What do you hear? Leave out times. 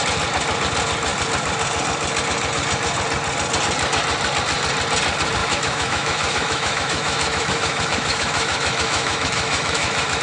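Single-cylinder diesel engine of a two-wheel walking tractor running steadily under way, a rapid even chugging heard close up from the seat behind it.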